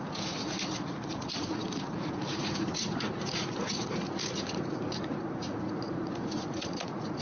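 Dry fallen leaves crackling and rustling in irregular bursts as a puppy paws and noses through them.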